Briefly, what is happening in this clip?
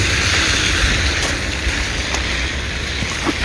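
Wet street noise during a thaw.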